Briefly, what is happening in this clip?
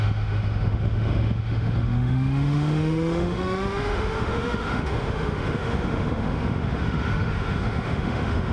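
Motorcycle engine heard from on board while riding, its note easing off and climbing again through the bends.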